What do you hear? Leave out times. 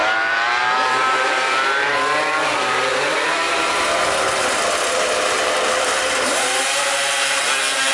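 Drag racing motorcycle engines revving and running down the strip, more than one engine at a time, their pitch climbing and dropping again and again.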